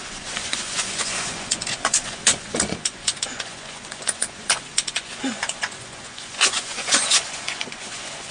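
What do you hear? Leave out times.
Gloved hands working a hand tool at the screws of a Kingsong S20 electric unicycle's battery compartment: scattered light clicks and taps with a few short squeaks that drop in pitch. The screws are so tight that the tool slips.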